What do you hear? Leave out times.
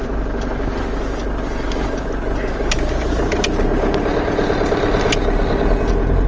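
Camper van's engine and road noise heard from inside the cab while driving slowly, a steady low hum with occasional sharp clicks and rattles.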